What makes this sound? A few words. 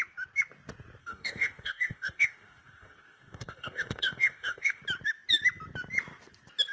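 cockatiel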